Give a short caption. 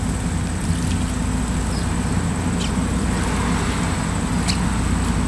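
House sparrows splashing in a bird bath.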